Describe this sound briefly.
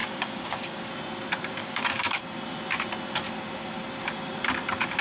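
Computer keyboard typed on in short bursts of keystrokes, entering commands into a shell, over a steady electrical hum.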